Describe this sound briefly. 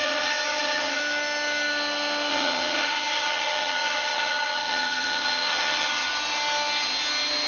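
Home-made CNC router milling wood: the cutter runs with a steady high whine and a rasping cut through the wood. In two long stretches the axis motors add humming tones that rise and fall in pitch as the machine moves.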